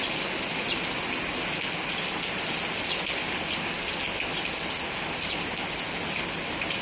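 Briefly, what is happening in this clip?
Steady rain falling on broad banana leaves: a constant hiss with a dense scatter of individual drop hits.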